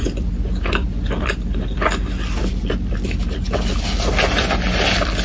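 A person chewing a mouthful of hot pastrami sandwich, with soft scattered mouth clicks and small crunches.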